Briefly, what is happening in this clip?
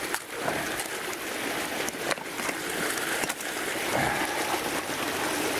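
Icy water sloshing and splashing as a gloved arm works in a hole broken through the ice.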